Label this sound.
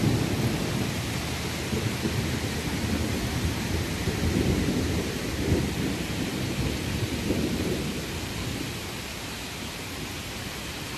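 thunder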